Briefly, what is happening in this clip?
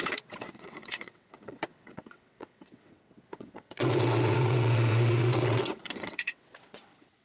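Small metal parts clicking and knocking as they are handled.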